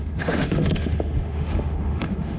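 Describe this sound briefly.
Cardboard boxes being handled and loaded: scattered knocks and scrapes.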